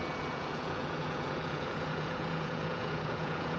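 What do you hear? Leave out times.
City buses idling at a stop.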